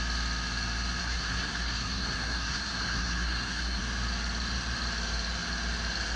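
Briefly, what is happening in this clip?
Genie Z-62/40 articulating boom lift's diesel engine running steadily under load as the boom is lowered and the machine drives away.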